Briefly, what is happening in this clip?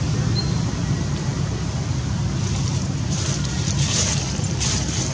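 Steady low outdoor rumble with a hiss over it.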